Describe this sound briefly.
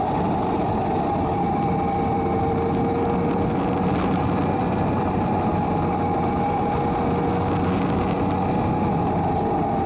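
Kawasaki Versys 1000's inline-four engine running at a steady cruise, its pitch drifting gently up and down with the throttle through the bends, over a steady rush of wind and road noise.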